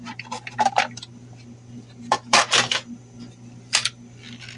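Plastic case of an OMGS S-611 mini transistor reel-to-reel tape recorder being handled, turned over and opened: a run of small clicks and knocks, loudest in a cluster about two and a half seconds in, with one sharp click near four seconds.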